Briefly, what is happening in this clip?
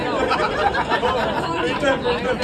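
Several people talking over one another: overlapping group chatter with no single clear voice.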